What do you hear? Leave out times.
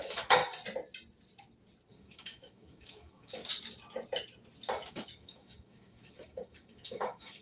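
Irregular clicks, rattles and scrapes of the Harbor Breeze Camden ceiling fan's canopy being pressed against the ceiling mount while the spliced wires are pushed up inside it.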